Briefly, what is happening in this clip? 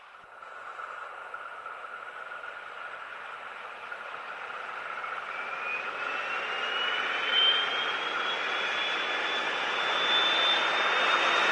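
Soviet-built 'Ludmilla' diesel locomotive approaching under power with a loaded sand train, its engine growing steadily louder.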